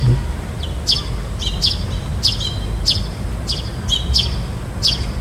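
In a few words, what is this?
bird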